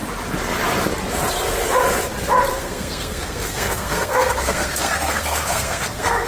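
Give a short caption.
A garden hose spray gun hissing as it jets water over an inflatable hot tub lid.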